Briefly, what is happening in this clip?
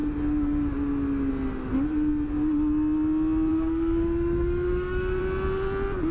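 Kawasaki sport motorcycle's engine under way, its pitch slowly rising and sinking with the throttle and stepping abruptly at about five gear changes, with wind rushing over the microphone.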